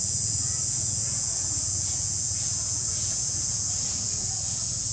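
Insects droning steadily at a high pitch, over a constant low rumble.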